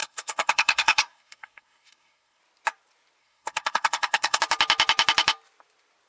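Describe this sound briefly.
Rubber mallet tapping walnut bow-tie keys home into glued recesses in a wooden slab.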